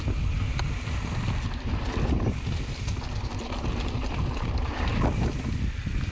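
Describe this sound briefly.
Wind rushing over the microphone of a camera riding along on a mountain bike on a cross-country dirt trail, with frequent small knocks and rattles from the bike over the ground.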